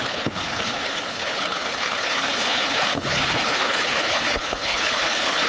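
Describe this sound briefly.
Aerial fireworks display.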